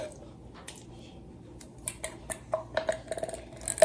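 A utensil scraping and knocking against the inside of a tin can while emptying canned pumpkin, a scatter of light taps with a short metallic ring that come quicker in the last two seconds.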